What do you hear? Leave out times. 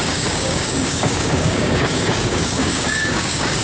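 A long rake of Freightliner bogie coal hopper wagons rolling past, wheels clattering over the rail joints, with a faint squeal now and then.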